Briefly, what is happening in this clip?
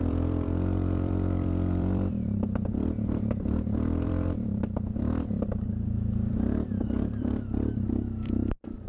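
Linhai 400S Dragonfly ATV's single-cylinder four-stroke engine running through an aftermarket imitation Akrapovic exhaust while riding over a rough dirt track, the throttle eased off and reopened several times so the exhaust note dips and rises again.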